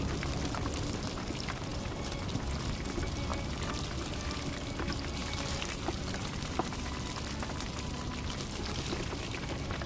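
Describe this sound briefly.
Starch-coated mackerel pieces deep-frying in hot oil.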